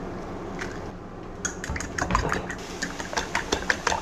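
Eggs being beaten by hand in a red enamel bowl: the utensil clicks against the bowl quickly and rhythmically, about five strokes a second, starting about one and a half seconds in.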